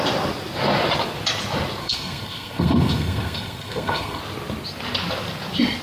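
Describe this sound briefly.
A quiet pause in a large hall.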